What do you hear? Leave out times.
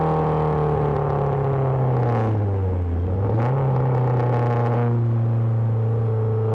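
Ford 2.0 Zetec four-cylinder engine of an MG Midget at racing speed, heard from the open cockpit.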